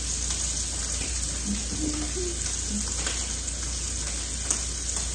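Beefalo steaks sizzling in a hot skillet: a steady frying hiss, with a few faint ticks near the end.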